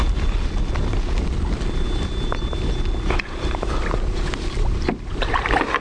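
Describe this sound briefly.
Wind buffeting the microphone, with water splashing and sloshing at the kayak's side as a small trout is held in the water by hand for release.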